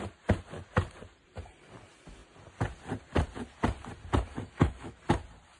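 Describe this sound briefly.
Shoed feet trampling on a mattress.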